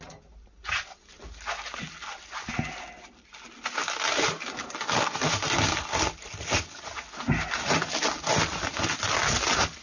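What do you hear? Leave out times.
Plastic bubble wrap crinkling and rustling as it is handled and pulled open by hand.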